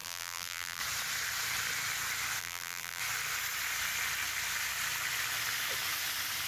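Oil sizzling steadily in a frying pan around a whole water duck being fried.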